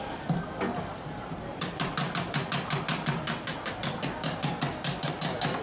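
Rapid, even run of sharp knocks, about five or six a second for roughly four seconds, after two single knocks: a kitchen tool striking a hard surface while seafood is prepared.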